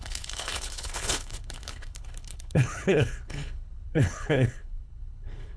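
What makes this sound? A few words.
card wrapper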